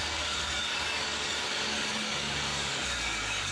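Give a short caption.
Corded oscillating multi-tool cutting into the coop's OSB wall sheathing. It runs steadily with a high whine over a rasping noise.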